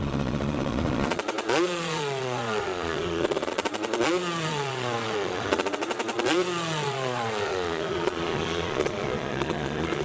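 Dirt bike engines revving up and falling off in repeated long sweeps, several bikes overlapping, after a second or so of low rumble.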